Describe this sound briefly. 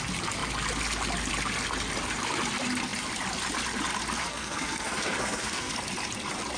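Water running and trickling steadily.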